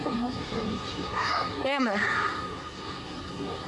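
Speech only: people talking, a child's voice among them, over faint outdoor background noise.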